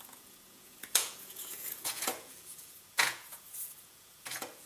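A spice shaker being handled: four short, sharp taps and clicks about a second apart as it is shaken over a bowl of rub and set down on a granite countertop.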